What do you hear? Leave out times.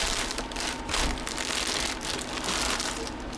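Plastic bag crinkling as hands press a bagged jersey down into a cardboard box.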